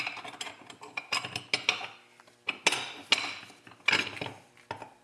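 Steel and brass parts of a Folger Adam 80 series detention lock clinking and scraping against the steel lock case as they are handled, in several short clusters of clicks.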